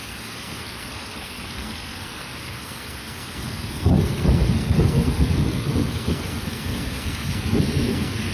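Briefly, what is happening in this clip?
Heavy rain pouring steadily.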